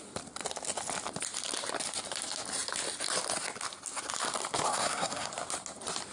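Thin Panini sticker-pack wrapper being torn open and crinkled by hand: an irregular run of crackles.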